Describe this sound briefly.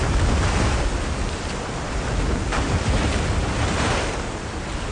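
Storm-surge floodwater rushing and churning with wind: a continuous heavy rumble of surging water that swells and eases a few times.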